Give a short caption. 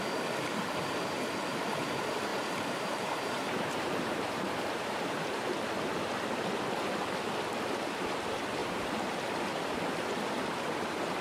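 Stream water rushing steadily over rocks, a constant even wash of noise.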